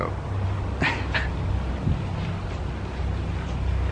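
A few short, high-pitched vocal sounds: one falling call at the start and two quick sharp ones about a second in, over a steady low hum.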